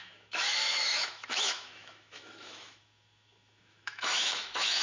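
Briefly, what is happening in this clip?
DeWalt cordless drill with a countersink bit cutting the screw hole in a rifle butt plate. It runs in bursts: a few short blips.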